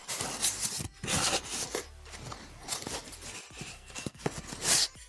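Cardboard shipping box being torn open and handled by hand: irregular rustling, scraping and tearing of cardboard and paper, with a few short knocks.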